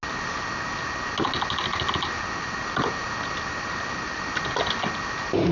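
Typing on a computer keyboard: a quick run of keystrokes about one and a half seconds in, a single key a second later, and a few more near the end, over a faint steady electrical whine.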